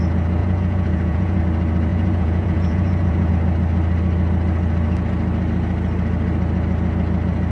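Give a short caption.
Narrowboat's inboard engine running steadily while under way, a constant low drone with a fine, even throb.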